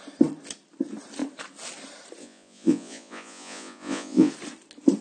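Hands kneading a stiff cookie dough in a bowl, giving irregular dull thumps and soft squishes as the dough is pressed and folded; the dough is at the smooth, no-longer-sticky stage just before shaping.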